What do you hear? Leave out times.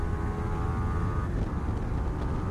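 Yamaha R15 V3's 155 cc single-cylinder engine running under way.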